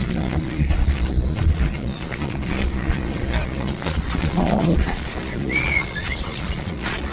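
A brief animal call about four seconds in, over the soft thumps of footsteps on grass, with a short bird chirp a second later.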